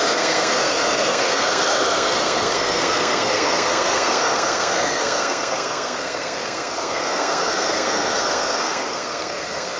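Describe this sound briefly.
Handheld hair dryer blowing steadily, drying a freshly painted sealing coat on a wooden box. Its pitch and loudness shift a little as it is moved over the surface.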